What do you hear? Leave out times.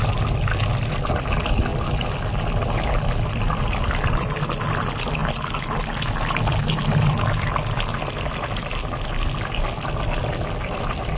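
Chicken pochero stew simmering in a pan: the sauce bubbles steadily with many small pops.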